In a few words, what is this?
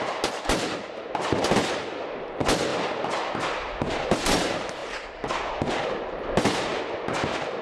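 gunshot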